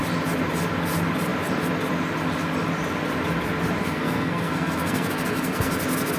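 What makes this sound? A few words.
brush scrubbing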